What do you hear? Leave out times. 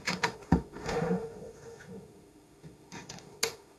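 Plastic Lego bricks clicking as fingers handle pieces and press them onto a model car.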